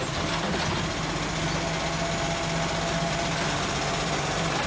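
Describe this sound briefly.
Iveco Acco side-loader garbage truck running, its diesel engine and hydraulic bin-lifting arm working steadily, with several sharp hisses and clunks.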